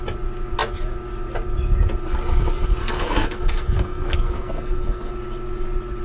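Handling noise from a CRT TV's circuit board and its wiring being lifted and turned over: a few sharp clicks and a brief rustling scrape about halfway through, over a steady low hum and rumble.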